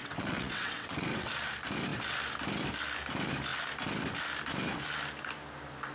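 Husqvarna 445 chainsaw's two-stroke engine cranked by repeated pulls on its recoil starter, about seven pulls in quick succession, with a compression gauge in place of the spark plug so the engine does not fire. The cylinder reads about 120 psi, good compression.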